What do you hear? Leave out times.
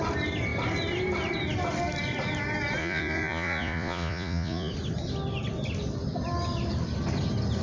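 Backyard poultry calling.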